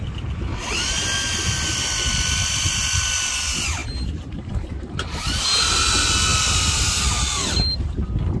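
Electric fishing reel motor winding line in, in three bursts of a few seconds each. Each burst rises in pitch as the motor spins up and drops as it stops, over a steady low rumble of wind and sea.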